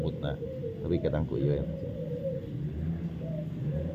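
Short, indistinct voice sounds at the start and again about a second in, over a steady low hum.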